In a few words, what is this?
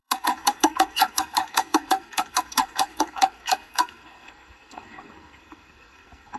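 walking tractor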